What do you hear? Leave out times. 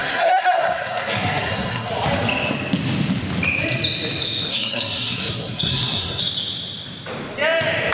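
Live basketball game sounds in a gymnasium: a basketball bouncing on the hardwood court, sneakers squeaking, and players calling out, all with the echo of a large hall.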